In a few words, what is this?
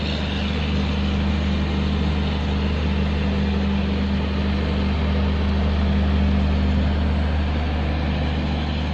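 machine hum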